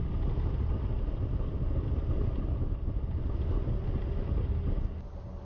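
Willys M38 jeep's four-cylinder flathead engine pulling the jeep along, heard from aboard the open, doorless vehicle with road and wind noise mixed in. It grows louder just before the start, holds, then eases back a little past four and a half seconds in.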